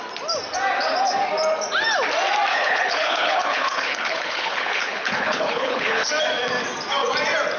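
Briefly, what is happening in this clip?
Game sounds of indoor basketball: the ball bouncing on the hardwood floor amid players' and spectators' voices and shouts, echoing in a large gym.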